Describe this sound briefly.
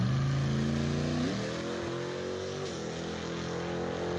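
Square-body pickup truck's engine running steadily at the drag strip's starting line.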